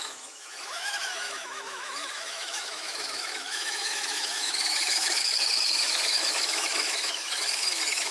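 Axial SCX10 radio-controlled crawler's electric motor and geared drivetrain whining as it climbs a dirt slope, a high whine that swells and is loudest about two-thirds of the way through.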